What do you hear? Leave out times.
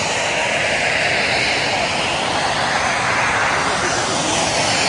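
Several ground fountain fireworks (anar) spraying sparks with a steady, dense hiss that grows louder, with a slowly sweeping whoosh running through it.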